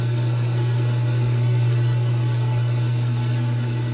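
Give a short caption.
LG top-load washing machine going into its spin.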